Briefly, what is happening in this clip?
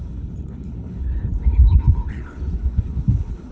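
Outdoor ambience: a few short bird chirps over a steady high-pitched drone.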